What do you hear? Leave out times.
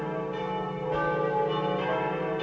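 Swinging church bells in the tower, cast by the Pruneri foundry of Grosio, ringing together. Their strokes come thick and overlapping, with each bell's tone ringing on under the next strikes, steady in loudness.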